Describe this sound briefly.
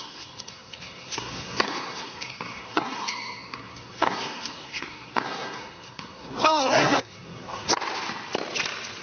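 Tennis rallies on a hard court: repeated sharp racket strikes and ball bounces.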